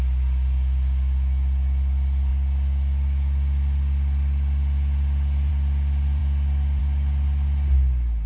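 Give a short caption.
Mercedes-Benz C-Class (W205/S205) exhaust through an s.d.f all-stainless rear muffler, the engine revved in a series of blips while parked.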